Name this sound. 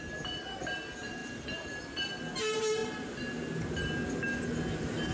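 temple bell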